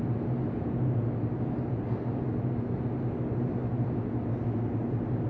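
Steady low hum of a large mosque prayer hall's ambient noise, with no recitation heard.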